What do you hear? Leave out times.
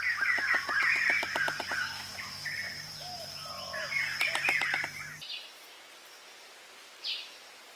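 Birds chirping and singing.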